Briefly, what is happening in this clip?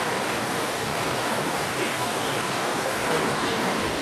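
Small waterfalls and rocky streams rushing and splashing, a steady water noise.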